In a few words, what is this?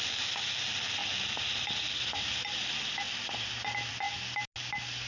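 frying onions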